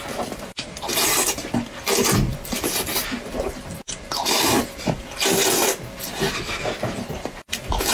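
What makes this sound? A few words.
slurping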